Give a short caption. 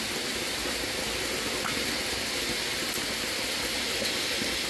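Steady hiss of running stream water, with scattered sharp clicks and knocks.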